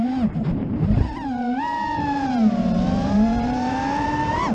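FPV quadcopter's brushless motors whining, the pitch sliding up and down with the throttle. About a second in the pitch dips low and breaks up, and just before the end it falls sharply.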